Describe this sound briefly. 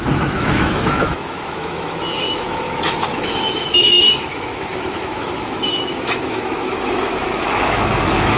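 Diesel bus engines running as buses move off.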